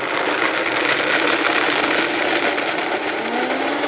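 A high-speed countertop blender runs, grinding almonds and water into a thick paste. The motor and grinding noise is loud and steady, and the motor's pitch rises slightly near the end.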